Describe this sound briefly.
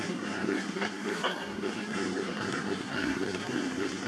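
A truck engine idling loudly and steadily close by, without big revs.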